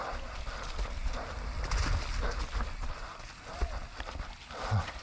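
Mountain bike riding down a wet, slippery trail, heard from a camera mounted on the rider or bike: tyres working over mud and roots, with irregular knocks and rattles from the bike and a heavier thump about four and a half seconds in.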